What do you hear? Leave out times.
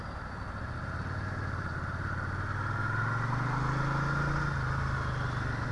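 Motorcycle engine running as the bike rides through traffic.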